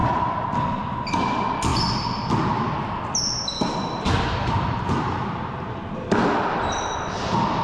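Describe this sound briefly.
Racquetball play in an enclosed court: repeated sharp, echoing hits of the ball off racquets and walls, with short high squeaks of sneakers on the hardwood floor between them.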